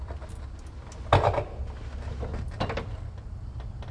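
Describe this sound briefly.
Scattered handling knocks and scrapes.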